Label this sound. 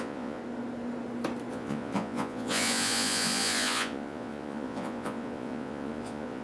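electric screwdriver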